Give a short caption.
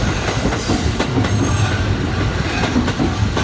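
A JR E217-series electric multiple unit rolling past close by, its wheels clattering over rail joints with a periodic thump and a low motor hum.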